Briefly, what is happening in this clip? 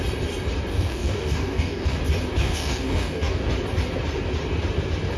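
Freight train of open gondola wagons rolling past with a steady rumble, the wheels clattering over rail joints in runs of quick, evenly spaced knocks.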